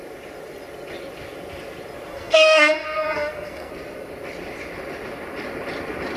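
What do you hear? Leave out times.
A CFR Class 060-DA (LDE2100) diesel-electric locomotive with a Sulzer diesel engine, running light.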